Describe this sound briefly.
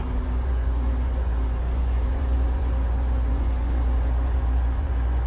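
Log truck's diesel engine running steadily at idle while powering its hydraulic knuckle-boom grapple loader, the hum shifting slightly in pitch as the loader works.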